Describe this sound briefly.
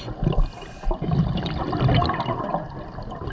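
Scuba diver breathing through a regulator underwater.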